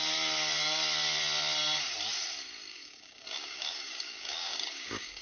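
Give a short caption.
Husqvarna two-stroke chainsaw running at full throttle while ripping lengthwise along a large log. The engine pitch sags and recovers again and again as the chain loads up in the wood.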